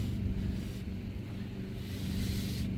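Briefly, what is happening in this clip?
A small engine running steadily at a constant speed, with a faint hiss that comes and goes over it.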